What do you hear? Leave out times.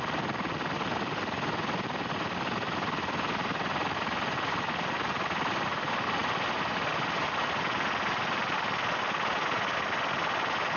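Steady helicopter noise heard from on board the aircraft, with a faint steady high whine.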